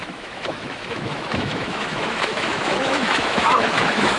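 Water splashing and surging, growing louder as it fades in, with a few brief cries near the end.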